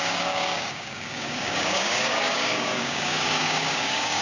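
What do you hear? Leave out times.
Several figure-eight race cars' engines revving up and down on a dirt track, their pitches overlapping and rising and falling as the cars accelerate out of the turns and slow again.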